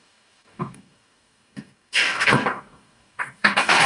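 A few brief, soft knocks and rustles in a quiet room: one about a second in, then a longer cluster in the second half.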